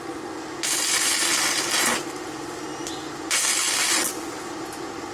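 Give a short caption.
Stick (arc) welding with a small inverter welder: the arc crackles and sizzles in six bursts.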